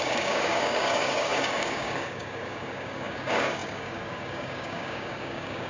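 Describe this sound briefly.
Handheld gas blowtorch flame hissing steadily as it browns the skin of a rolled duck galantine.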